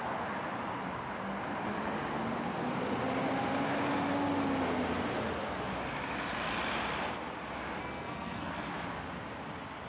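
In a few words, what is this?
road traffic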